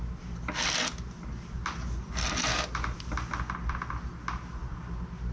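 Hands working a clay sculpture: two short scraping, rustling strokes, the first about half a second in and the second about two and a half seconds in, followed by a few light clicks, over a low steady hum.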